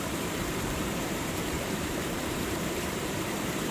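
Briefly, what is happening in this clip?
Steady, unbroken rush of water falling at Victoria Falls (Mosi-oa-Tunya), a very wide, high waterfall.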